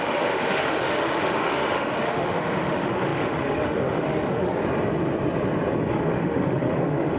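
Steady jet engine noise from Blue Angels F/A-18 Hornets flying in formation and then breaking apart, heard from the ground.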